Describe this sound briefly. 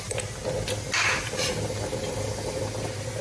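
Kitchen food-prep clatter.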